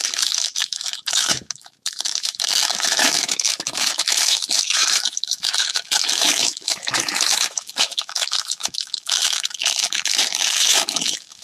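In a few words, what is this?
card pack wrapper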